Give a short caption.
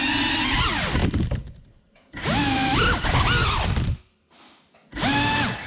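Brushless motors of a Cinelog 35 cinewhoop FPV drone whining steadily at hover.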